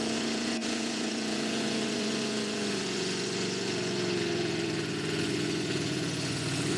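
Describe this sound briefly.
A vehicle engine running steadily.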